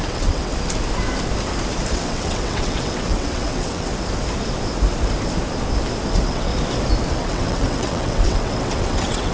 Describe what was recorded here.
wind blowing on trees and branches moving, Foros de Montargil, mono, rode ntg3, foster fr2 le